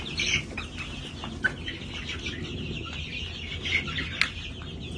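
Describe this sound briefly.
A large flock of young New Hampshire chicks peeping continuously, many high, short calls overlapping into a steady chorus.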